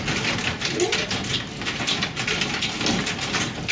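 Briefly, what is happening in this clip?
A few short, high whimpering calls from an arctic fox cub in a wire cage.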